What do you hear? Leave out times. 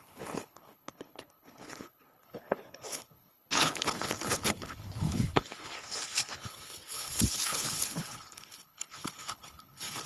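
Close, irregular rustling and crackling of leaves, dry straw and plastic mulch being handled by gloved hands while weeding.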